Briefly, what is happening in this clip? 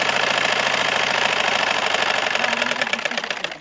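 Domestic sewing machine stitching at a fast, even rhythm.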